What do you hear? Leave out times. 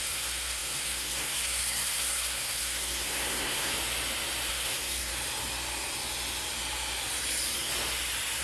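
Handheld hair dryer blowing at full airflow into hair wound on a round brush, a steady rushing hiss over a low motor hum, its level shifting only a little.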